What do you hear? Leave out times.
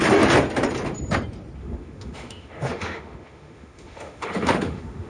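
Scrap metal baling press working: irregular bursts of metal grinding and clanking.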